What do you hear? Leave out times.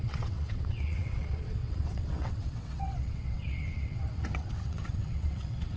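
Outdoor ambience: a steady low rumble with faint steady insect tones.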